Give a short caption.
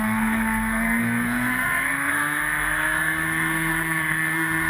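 Yamaha R1 inline-four sportbike engine at high revs on a racetrack.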